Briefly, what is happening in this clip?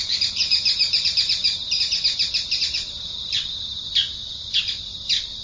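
Steady high insect chirring with bird calls over it.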